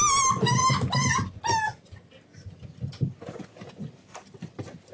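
Small dog giving four excited high yelping whines in quick succession, each falling in pitch, the first the longest. Faint light taps follow.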